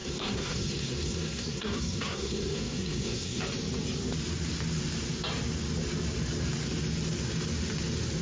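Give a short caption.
Diced meat sizzling on a large round steel griddle.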